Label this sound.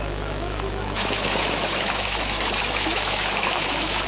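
fountain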